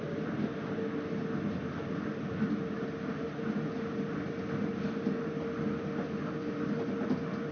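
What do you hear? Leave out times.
Tokyo Monorail train running along the line, heard from inside the car: a steady rumble from its rubber tyres on the guideway beam.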